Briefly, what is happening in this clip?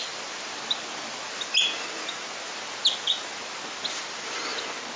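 Newly hatched chicks peeping in short, high chirps, in quick runs at times and sparser at others. Scattered clicks and rustles as a hand moves among the eggs and the dry-grass nest.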